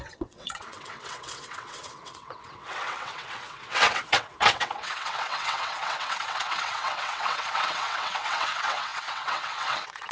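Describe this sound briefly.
Cups, dishes and kitchen utensils clinking and clattering while coffee is made.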